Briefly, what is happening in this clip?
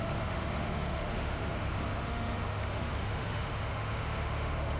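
The twin 3.6-litre four-cylinder Fordson Power Major diesel engines of a 1963 Doe Triple D articulated tractor, running steadily.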